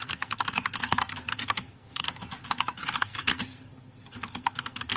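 Computer keyboard typing in quick runs of keystrokes, pausing briefly about two seconds in and again around four seconds in.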